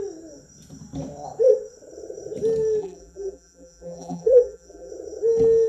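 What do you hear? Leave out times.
Barbary dove (domestic ringneck dove, 'puter') cooing over and over in its bowing 'manggung' display.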